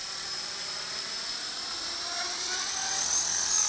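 Electric RC model helicopter flying, its motor and rotors making a steady high-pitched whine that rises in pitch about three seconds in.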